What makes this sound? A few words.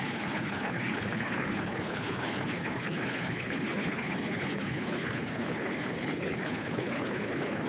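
tornado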